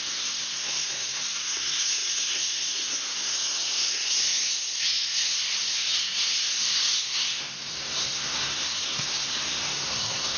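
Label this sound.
steam locomotive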